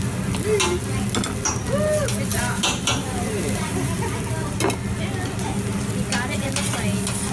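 Fried rice sizzling on a steel hibachi griddle while a metal spatula scrapes and clacks against the cooking surface, with sharp irregular clicks about once a second.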